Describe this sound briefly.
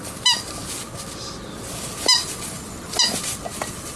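Black Shiba Inu puppy giving short, high-pitched yelps as its mother disciplines it.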